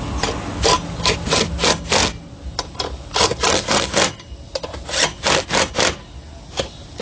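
Milwaukee cordless impact driver hammering lug nuts tight on a spare wheel, in a run of short bursts with brief pauses between them.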